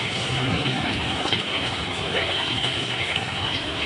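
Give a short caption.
A ball of jaggery, semolina and flour batter deep-frying in hot oil in a metal kadai: a steady sizzle with scattered small crackles and pops.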